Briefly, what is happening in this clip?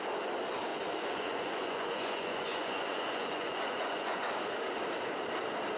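New York City subway E train running at speed through a tunnel, a loud, steady rumble of wheels on the rails. A thin high tone comes and goes several times over the rumble.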